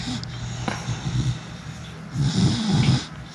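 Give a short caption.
Beagle making a series of low, nasal grunting groans.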